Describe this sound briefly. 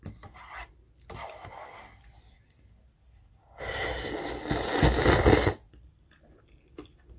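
A person eating instant ramen: irregular chewing and mouth noises.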